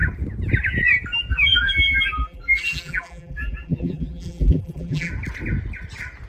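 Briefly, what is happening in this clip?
Wild birds singing and calling, with rapid runs of repeated notes and short squawks, over a low wind rumble on the microphone.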